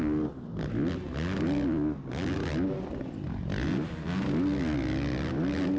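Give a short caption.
Motocross bike engine heard close up from a camera on the bike, revving hard with the pitch climbing and dropping again and again as the throttle is opened and cut through gear changes and over jumps.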